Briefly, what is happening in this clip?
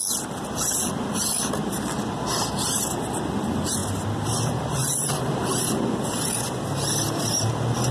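An Axial SCX24 Deadbolt 1/24-scale micro crawler's small electric motor and worm-gear axles whining as it crawls over rocks, with clicks and scrapes from the tyres on stone.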